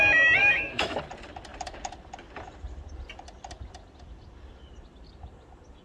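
Level crossing warning alarm warbling in its repeating rising two-tone pattern, cutting off about half a second in once the barrier is down. A sharp clunk follows, then a scatter of faint light clicks and ticks.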